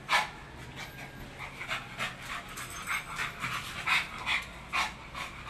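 Beagle panting: quick, short breaths in an uneven rhythm.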